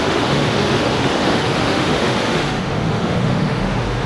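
Steady rushing water noise from a deeply flooded roadway, with a faint low hum underneath.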